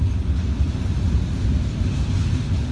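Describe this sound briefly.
Freight train of coal-loaded open wagons behind a VL11M electric locomotive rolling past with a steady low rumble of wheels on rail.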